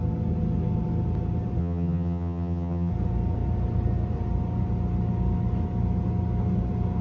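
Steady low rumble and a constant motor hum heard from inside a moving passenger vehicle.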